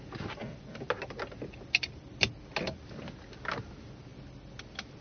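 An iPhone and its USB cable being handled and plugged in: light scattered clicks and rustles, with two sharper clicks about two seconds in.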